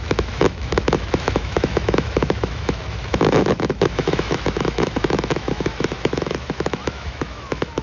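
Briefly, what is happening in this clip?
Aerial fireworks going off in rapid succession, a constant stream of sharp bangs.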